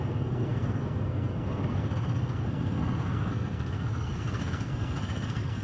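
Small petrol engines of ride go-karts running on the track alongside, a steady low drone.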